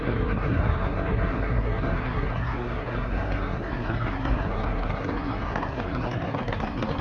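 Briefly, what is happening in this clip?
Water spray and soft cloth brushes of a Ryko SoftGloss XS 2 automatic car wash beating against an SUV's windshield and body, heard from inside the cabin as a steady rain-like rush over a low hum.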